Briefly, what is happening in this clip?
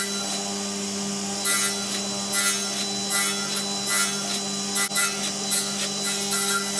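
Table saw running with a steady hum and high whine while its blade cuts a round wooden disc pushed through on a crosscut sled.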